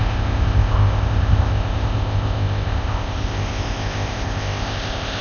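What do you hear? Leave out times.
Street traffic passing at a city intersection on snow-covered roads, a steady rumble of motors and tyres.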